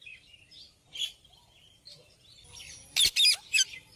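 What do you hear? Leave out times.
Indian ringneck parakeets calling: a few faint calls.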